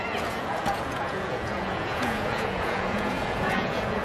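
Chatter of several people talking over the general hubbub of a busy market, with a few faint light clicks.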